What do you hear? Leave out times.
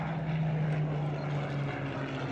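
Hawker Hurricane's Rolls-Royce Merlin V12 engine and propeller passing in a flypast.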